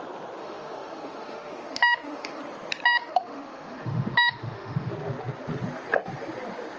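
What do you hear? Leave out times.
Mountain stream running steadily over stones.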